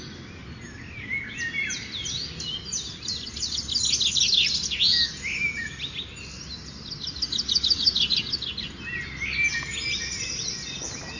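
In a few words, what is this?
bird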